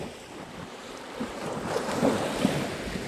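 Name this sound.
sea waves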